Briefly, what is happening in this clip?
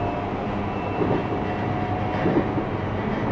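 JR East E235-1000 series electric train running, heard inside a motor car: the whine of its Mitsubishi full-SiC MOSFET VVVF inverter and MT79 traction motors over steady rolling noise. The wheels knock over rail joints a few times.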